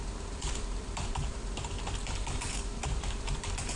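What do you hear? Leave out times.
Typing on a computer keyboard.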